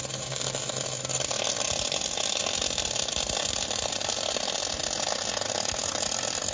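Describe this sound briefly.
Semi-automatic gas-shielded wire (MAG) welding arc laying a fillet weld bead in the flat position: a steady crackling hiss.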